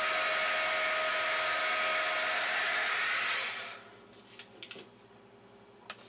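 Embossing heat gun blowing hot air, a loud steady rush with a steady whine, melting embossing powder on a raw polymer clay border. It is switched off about three and a half seconds in and dies away, followed by a few light clicks.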